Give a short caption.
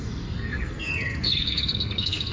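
Several songbirds singing and calling.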